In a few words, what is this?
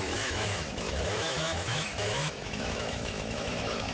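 chainsaw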